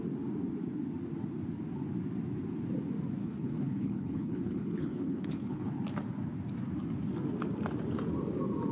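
Wind rumbling on the microphone: a steady low roar, with a few faint light clicks in the second half.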